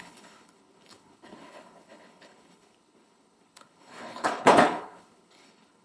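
Kitchenware shifted on a wooden cutting board: faint handling noise, then one short, loud scrape about four and a half seconds in, the sound of the glass mixing bowl being slid aside.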